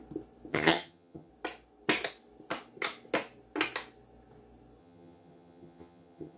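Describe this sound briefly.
Wooden spoon stirring shredded chicken in a Crock-Pot slow cooker, knocking against the ceramic crock.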